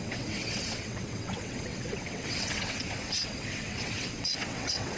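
A hooked catfish thrashing at the pond surface on a fishing line: a few short, sharp splashes about three and a half, four and a half and five seconds in, over a faint outdoor background.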